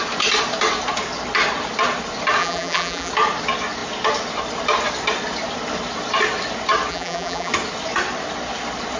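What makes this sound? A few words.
spoon in pan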